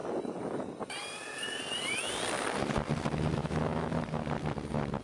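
Wind buffeting the microphone, then, about a second in, a high whine rising in pitch as the Rhea 160 hexacopter's motors spin up. It is followed by the steady low hum of its large propellers turning.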